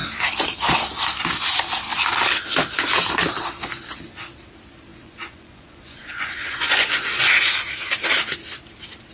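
Sheets of patterned scrapbook paper rustling and sliding against each other as they are handled and leafed through, with a sharper paper snap about three seconds in. A quiet pause of about two seconds in the middle, then more rustling.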